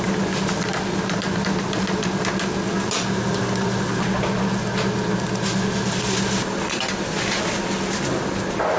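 Food-stall kitchen clatter: scattered clinks and taps of utensils and trays over a steady low hum. About eight and a half seconds in, a louder rushing noise starts, carrying a tone that slowly falls in pitch.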